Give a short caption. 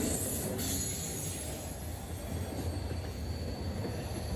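Freight train of coal hopper cars rolling past at close range: a steady, loud rumble of wheels on rail that slowly grows louder, with faint high-pitched wheel squeal coming and going.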